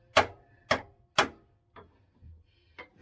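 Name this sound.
hammer and chisel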